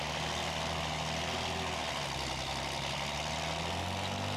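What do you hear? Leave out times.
Off-road trial trucks' engines running under load in deep mud.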